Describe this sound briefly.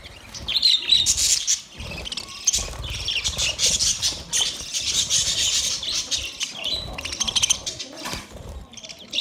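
A flock of budgerigars chattering and chirping with quick, high calls, with bursts of wing flapping as birds flutter down onto fresh greens.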